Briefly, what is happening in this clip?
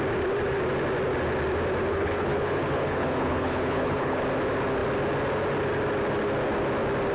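Quadcopter drone's electric motors and propellers running loudly, picked up by the camera on the drone itself. It is a steady buzzing hum with a tone whose pitch wavers slowly up and down as it flies.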